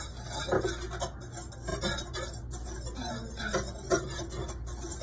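Whisk ticking and scraping against a saucepan, stirring a dry mix of sugar, cornstarch and salt: a quiet run of light, quick ticks.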